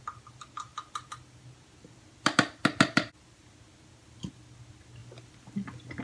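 Plastic supplement tub and plastic water bottle being handled: scattered light clicks, then a quick run of four or five sharp, loud crackles about two and a half seconds in, and more crinkling clicks near the end.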